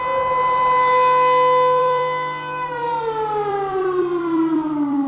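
Federal Signal Thunderbolt 1000 rotating outdoor warning siren holding a steady tone that swells and fades as its horn turns. About two and a half seconds in, it winds down, its pitch falling steadily.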